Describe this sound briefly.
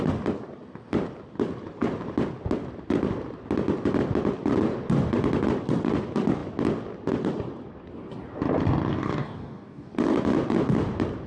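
Aerial fireworks going off in rapid succession.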